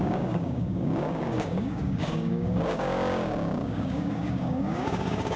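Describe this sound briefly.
Race car engines running in a pit lane: a steady engine drone.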